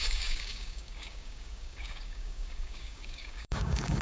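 A brief splash of water at the start, then a faint steady background. Near the end the sound cuts abruptly to a run of loud knocks and thumps.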